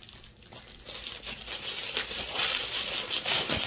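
Wrapping crinkling and rustling as a glass pipe is unwrapped from its packaging, in irregular bursts that pick up about a second in.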